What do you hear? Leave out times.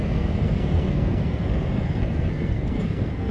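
Honda CRF 300 Rally's single-cylinder engine running on the move, with wind noise.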